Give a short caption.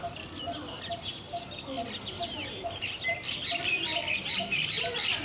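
Morning bird chorus.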